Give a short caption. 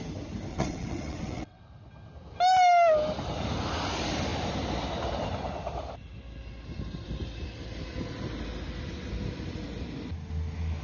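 Passenger trains running on the track, a steady rumble that changes abruptly several times.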